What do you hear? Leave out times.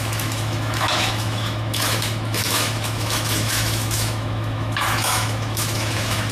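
Kitchen dishes and utensils clattering in a string of irregular knocks, over a steady low hum.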